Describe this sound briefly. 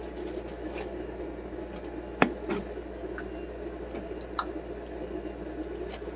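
Spatula stirring a thick, creamy chicken-and-cheese-sauce mixture in a stainless steel pan.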